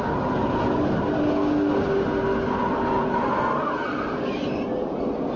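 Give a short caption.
On-board camera sound of a NASCAR stock car caught in a multi-car crash.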